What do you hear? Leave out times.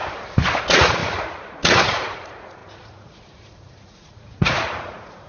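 Shotgun fired in a long run of shots while shooting a practical-shooting (IPSC) stage: sharp reports, often two to four in quick succession, each dying away briefly.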